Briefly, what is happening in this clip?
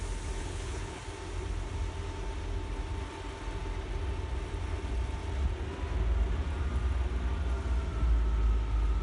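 Class 158 diesel multiple unit idling at the platform with a steady engine drone and a thin whine.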